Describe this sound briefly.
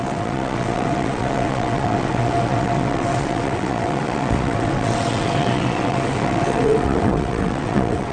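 Inside an Odakyu 8000 series field-chopper electric train car (motor car DeHa 8205), standing with its doors shut: a steady hum over the car's running noise.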